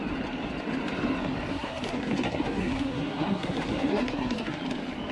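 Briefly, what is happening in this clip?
Trek Rail 9.7 electric mountain bike being ridden on a dirt trail: tyres on dirt and gravel, many small rattling clicks from the bike, and a steady hum throughout.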